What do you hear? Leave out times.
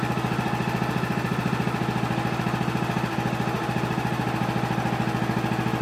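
Sawmill engine running at a steady speed, a constant unbroken drone.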